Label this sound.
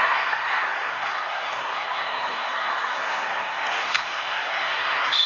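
referee whistle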